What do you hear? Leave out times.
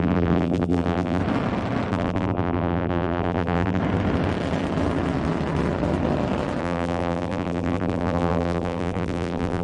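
Soyuz launch vehicle's rocket engines at full thrust, heard from about 2 km away: a loud, continuous rumbling noise laced with rapid crackling.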